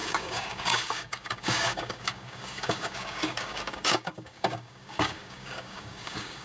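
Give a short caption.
Cardboard packaging and a plastic power strip being handled during unboxing.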